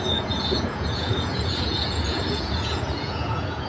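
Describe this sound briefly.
SNCF AGC regional multiple unit pulling away from a station, a steady rolling rumble with intermittent high-pitched wheel squeal.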